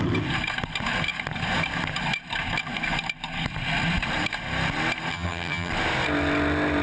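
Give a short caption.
Off-road race vehicle engines running hard.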